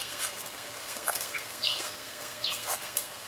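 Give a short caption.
Birds chirping outdoors, scattered calls and short glides with a few sharp clicks.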